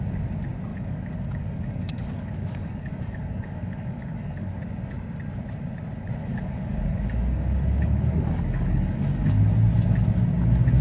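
Low rumble of traffic heard from inside a Tesla's cabin, with a garbage truck's diesel engine running alongside as it pulls away. The rumble grows louder about six and a half seconds in as traffic and the car move off.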